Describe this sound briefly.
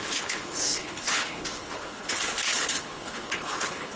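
Light knocks and scuffs in a few short clusters.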